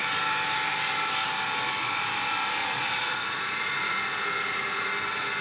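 Steady mechanical hum with a few constant whining tones, even in level throughout, with no distinct knocks or clicks.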